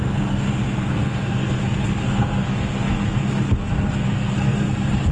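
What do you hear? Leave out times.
A steady low engine drone with a few short, dull low thumps.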